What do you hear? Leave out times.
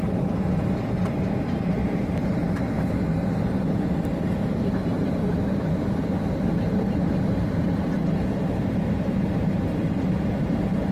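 Steady rumble of a jet airliner rolling along the runway, its engines running and wheels on the tarmac, heard from inside the cabin.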